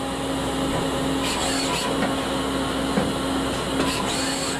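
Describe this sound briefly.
Citizen A20 VII Swiss-type CNC lathe running, its spindle turning and the thread-whirling attachment cutting a thread.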